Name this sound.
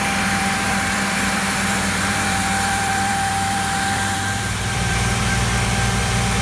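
tractor engine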